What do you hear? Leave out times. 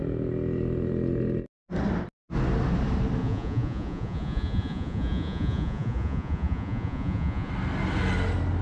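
Road traffic on a highway: vehicle engines and tyre noise passing by.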